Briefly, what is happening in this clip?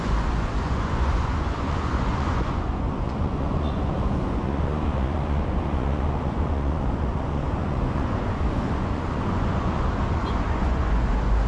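Steady city street traffic noise: a continuous wash of passing cars and engines, heaviest in the low rumble, with no single vehicle standing out.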